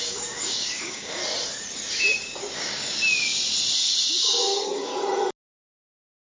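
Woodland ambience: a steady high hiss of insects with a couple of short chirps, cutting off to dead silence about five seconds in.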